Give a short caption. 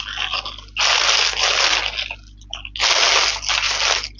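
Clear plastic packaging bag crinkling and crackling as it is handled and turned over, in about five bursts with short pauses between them.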